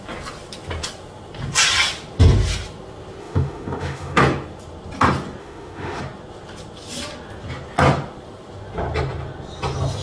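Scattered household knocks and clacks from another room as doors and cupboards are opened and shut and things are handled: a heavy thud about two and a half seconds in, then sharper clacks near four, five and eight seconds.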